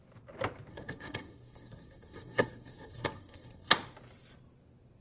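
Plastic side cover of a refrigerator ice maker being slid into its housing: a scattering of faint plastic clicks and taps, the sharpest click about three and a half seconds in.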